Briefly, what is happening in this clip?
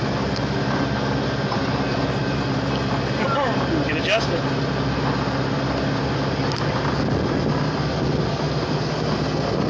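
Engine of the vehicle towing the ride running steadily at a low, even pitch, heard from inside the towed cabin as it rolls along, with brief voices now and then.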